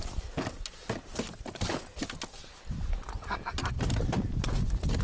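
Netted pike thrashing in a landing net inside an inflatable boat: a rapid, irregular run of knocks and slaps against the boat and the net frame. Wind rumbles on the microphone through the second half.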